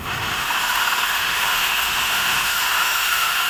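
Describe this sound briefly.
DeWalt electric jigsaw sawing through thin perforated galvanized steel cable tray, a loud steady buzzing rasp of the blade in the sheet metal.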